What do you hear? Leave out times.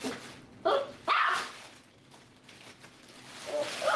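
Tibetan Terrier puppy giving a few short barks while crinkling and rustling plastic sheeting as it moves around under it.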